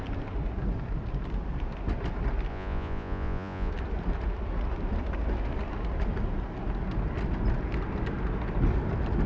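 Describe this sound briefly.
Garden-scale model locomotive running along its track, heard from on board: a steady running noise with a faint motor whine, and the wheels clicking over rail joints.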